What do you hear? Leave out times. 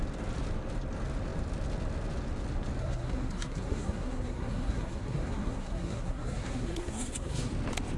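Steady road and tyre rumble with engine hum inside the cabin of a Suburban holding 60 mph on cruise control, engine turning about 1,700 rpm.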